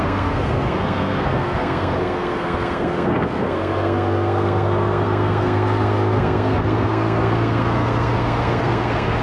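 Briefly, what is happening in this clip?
Motorcycle engine running under way, with wind noise over the microphone.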